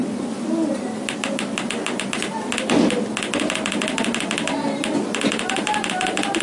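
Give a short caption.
Sharp clicks from scrolling through an IPTV channel list on an Android TV box with its remote. A few single clicks.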